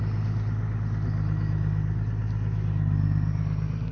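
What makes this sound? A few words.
truck engine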